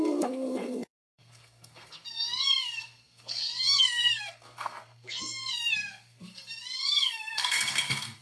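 A cat growls low for about a second. After a pause a cat meows four times, each meow about half a second to a second long, rising then falling in pitch. A rough, noisy sound follows near the end.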